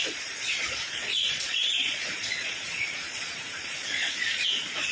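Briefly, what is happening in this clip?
Steady rain falling on paving and garden plants.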